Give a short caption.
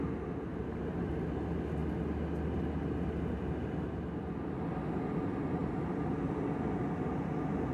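Airbus A320-200 cabin in flight: the steady, deep drone of the engines and airflow, with a few slight dips in level.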